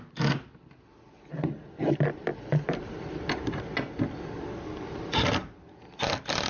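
Irregular metallic clicks and knocks of a tool on the 14 mm rear bolts of a seat rail as they are run down tight, with two louder rasping bursts near the end.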